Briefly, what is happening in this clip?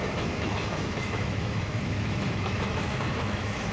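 Intermodal freight train rolling past, its flatcars carrying highway trailers: steady rolling noise of steel wheels on rail with a continual run of clicks as the wheels cross rail joints.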